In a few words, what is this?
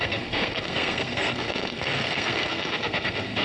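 crackling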